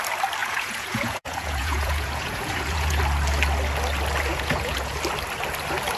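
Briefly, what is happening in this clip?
Creek water running steadily over shallow riffles.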